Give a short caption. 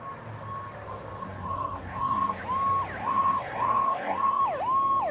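Fire truck sirens.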